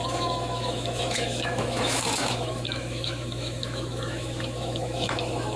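A mouthful of cold cornstarch chewed close to the microphone: soft crunching and squishing with a few sharp mouth clicks, the loudest crunch about two seconds in. A steady low hum runs underneath.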